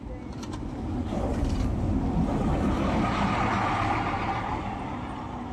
Sound effects > Vehicles
final bus 13
bus, finland